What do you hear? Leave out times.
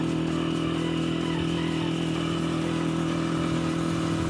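Supermoto motorcycle engine running steadily under way, heard from on board.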